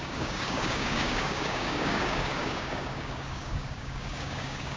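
Sea waves washing against shoreline rocks, with wind buffeting the microphone.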